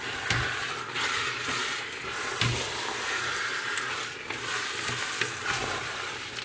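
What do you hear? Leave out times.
Floured beef chunks and onions sizzling in a stainless steel pot while a wooden spatula stirs and scrapes them.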